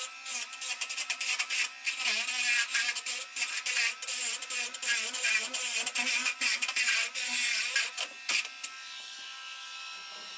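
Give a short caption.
A small handheld electric rotary grinder, Dremel-type, whining steadily while its bit grinds corrosion off an antenna trap's coil wire. Spells of harsh scraping contact alternate with brief stretches where it just spins.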